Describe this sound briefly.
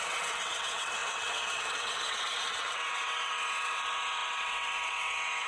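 Model diesel locomotive running along the track: a steady mechanical whir from its motor and gearing.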